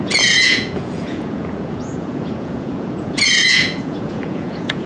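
Osprey calling twice, each a half-second burst of high whistled chirps, about three seconds apart, over a steady low background hiss.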